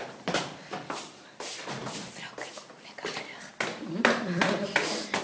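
Phone handled close to its microphone: a run of knocks, taps and rubbing, with brief voices about four and a half seconds in.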